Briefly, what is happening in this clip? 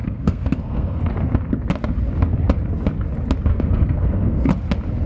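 Aerial fireworks display: a dense, continuous barrage of many rapid bangs and crackles over a steady low rumble.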